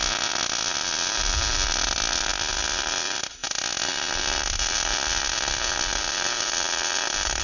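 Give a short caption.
MIG welder arcing in one long continuous run.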